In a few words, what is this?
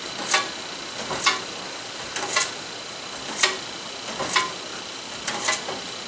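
fan blade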